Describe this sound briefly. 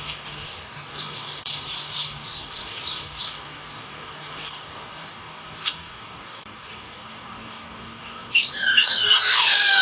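Birds chirping and twittering, fading to faint calls.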